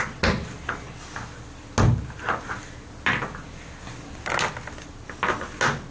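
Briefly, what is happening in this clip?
White plastic shelf parts knocking and clacking against a wooden tabletop and each other as they are picked up and handled, about ten irregular knocks and clicks.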